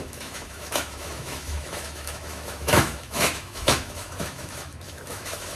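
A cardboard box being torn open by hand: a few short rips and crackles of cardboard and packing tape, the loudest cluster about two and a half to three and a half seconds in.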